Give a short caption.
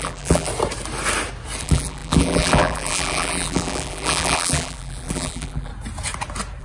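Thin white wrapping being pulled back from a portable projector in its cardboard box: rustling and crinkling, with a few sharp knocks.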